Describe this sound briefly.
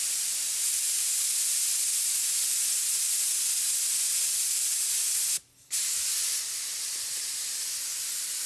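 3M AccuSpray HVLP spray gun hissing steadily as it lays a light coat of two-part epoxy primer at low air pressure. Two long passes.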